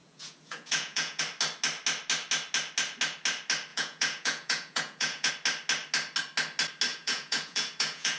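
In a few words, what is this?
hammer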